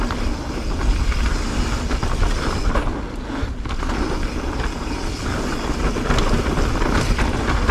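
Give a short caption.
Mountain bike descending a dirt trail at speed: steady rough noise of tyres rolling over dirt and gravel, with scattered clicks and rattles from the bike.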